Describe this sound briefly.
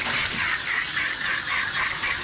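Hands scrubbing shampoo into a Shetland sheepdog's soaked, thick coat: a fast, continuous wet rubbing made of many quick irregular strokes.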